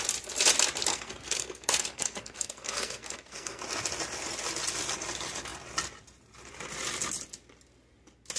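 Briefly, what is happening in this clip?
Dry snack mix of crackers, pretzels and chips being stirred with a wooden spoon and turned by hand in a baking dish: a dense clatter of crisp pieces rattling and rustling against each other.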